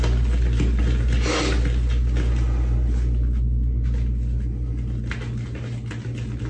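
A damp shaving brush swirled with light pressure on a shaving soap to load it: a faint, soft, rapid patter and rustle of bristles on soap, with one slightly louder stroke about one and a half seconds in, growing fainter toward the end.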